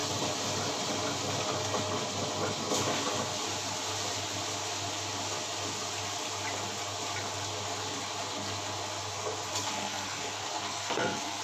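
Prestige wet grinder running with a little water in its steel drum, before the soaked dal goes in: a steady motor hum under churning, sloshing water as the stones turn. A few light knocks, once about three seconds in and twice near the end.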